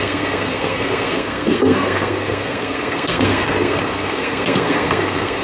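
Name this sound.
frying food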